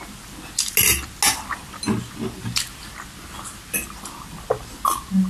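Eating sounds: soft chewing and mouth clicks, with a couple of sharp clinks of a metal fork on the dishes about a half to one seconds in. Later come fainter clicks as tea is sipped from a glass.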